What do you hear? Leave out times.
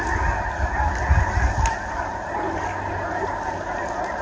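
A large flock of snow geese honking in a dense, continuous chorus.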